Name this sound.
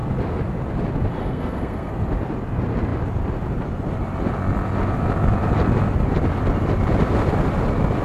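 motorcycle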